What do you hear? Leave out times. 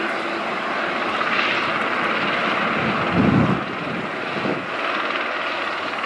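Airbus Helicopters EC130T2 running on the ground, with the Arriel 2D turboshaft and the main and Fenestron tail rotors growing steadily louder.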